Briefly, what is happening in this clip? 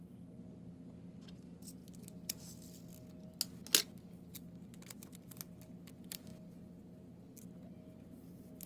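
Scissors snipping and clear tape being handled on cardboard.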